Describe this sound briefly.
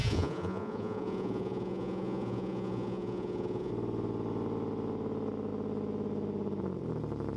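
Single-turbo 2012 Nissan 370Z Nismo's 3.7-litre V6 cold start.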